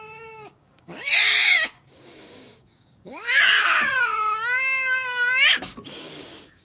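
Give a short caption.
A domestic cat yowling: a string of long, wavering, rising-and-falling howls, broken by several harsh hisses. It is a cat's defensive threat call, a warning at a rival.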